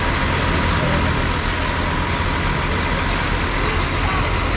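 City bus engine idling with a steady low rumble, amid street traffic noise.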